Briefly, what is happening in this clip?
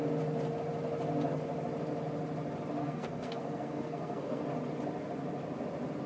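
Combine harvester running while cutting wheat, heard from inside its cab.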